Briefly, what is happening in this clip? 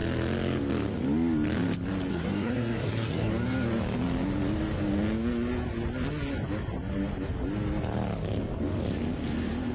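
Off-road motorcycle engine revving up and down under changing throttle while riding a dirt trail, with wind noise on a helmet-mounted microphone.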